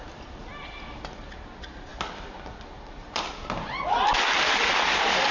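Badminton racket strings striking a shuttlecock in a rally, a few sharp cracks with the loudest about three and a half seconds in. The rally ends, and from about four seconds in an arena crowd breaks into cheering and applause.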